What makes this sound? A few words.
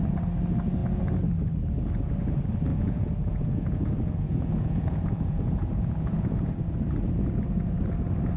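car engine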